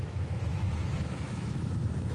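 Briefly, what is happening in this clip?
Boeing 737-800's CFM56 jet engines running at high power as the airliner rolls fast along the runway.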